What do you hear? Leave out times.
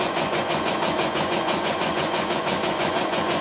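CNY E960 computerized embroidery machine stitching a design, its needle running at a steady, rapid, even rhythm.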